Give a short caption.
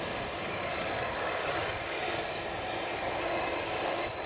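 Boeing 747-400's GE CF6-80C2 turbofan engines running at low taxi power as the jet rolls past: a steady high-pitched whine over a broad rushing roar.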